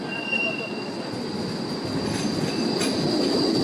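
City tram passing close by, its steel wheels squealing on the rails in one long, high, steady squeal over the low rumble of its running gear. A second, shorter squeal at a different pitch comes near the start.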